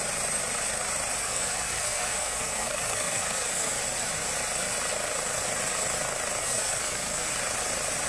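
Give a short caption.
Eurocopter EC135 helicopter running on the ground with its main rotor turning, spooling up for take-off.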